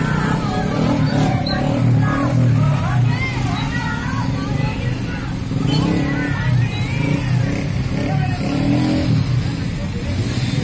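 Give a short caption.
Motorcycle engines running amid a large crowd of many people talking at once. A dense, steady mix with no pauses.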